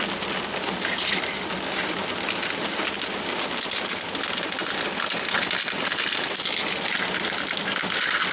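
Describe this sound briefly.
Steady rain on a parked car, heard from inside the cabin.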